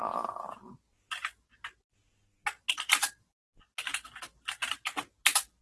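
Computer keyboard typing, in several short bursts of keystrokes.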